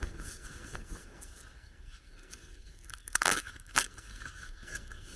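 Footsteps crunching on a dirt and gravel lane, with two louder crunches close together about three and a half seconds in.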